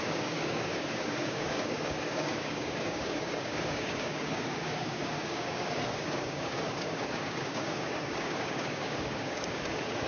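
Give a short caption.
Heavy rain pouring down steadily onto a paved road and roadside vegetation, a dense continuous hiss.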